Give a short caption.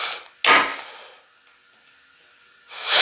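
Tarot cards handled on a wooden tabletop: a few short rustles and soft knocks as a card is laid down and the deck is set aside, with quiet gaps between.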